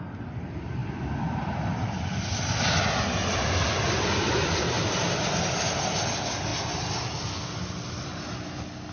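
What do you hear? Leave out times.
Jet airliner engines as the plane passes low overhead on approach.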